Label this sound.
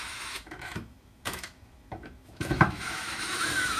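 cordless drill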